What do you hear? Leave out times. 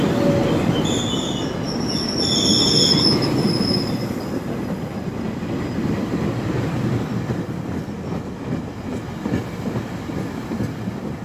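GO Transit bilevel passenger coaches rolling past on the rails, a dense rumble that slowly fades.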